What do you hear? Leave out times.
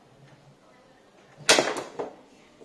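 Foosball being played on a JX 125 table: the ball is struck by the rod figures and knocks against the table.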